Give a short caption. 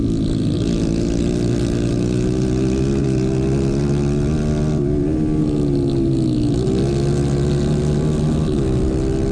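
Racing kart engine at full throttle on a dirt track, recorded onboard. The engine note is steady and high, dipping briefly several times as the driver lifts for the turns and climbing back as it pulls out of them.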